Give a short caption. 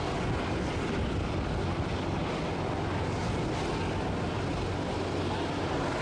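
Boeing 787-10's Rolls-Royce Trent 1000 turbofans at takeoff thrust: a steady, loud jet engine noise through the takeoff roll, liftoff and climb-out.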